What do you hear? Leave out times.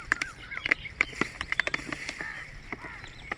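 Birds calling in many short, arched notes, with scattered clicks and crinkles of plastic pesticide sachets being handled.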